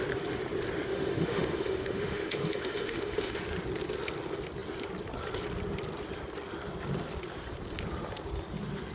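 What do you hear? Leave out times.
Wheels rolling over a gravel forest track under a moving camera, with a steady hum throughout, an uneven low rumble and a few sharp clicks.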